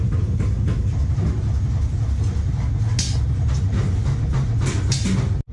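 Steady low mechanical rumble of workshop machinery, with irregular light metallic knocks and taps from hand tools working steel rod. The sound cuts out for an instant near the end.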